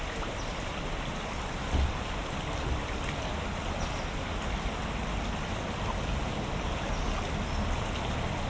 Kuldīga, evening ambience
Little water channel at the church.